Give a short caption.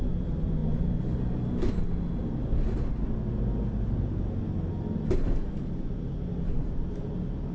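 A Volgabus-5270 city bus with a liquefied-gas (LNG) engine running along the road, heard from inside the cabin.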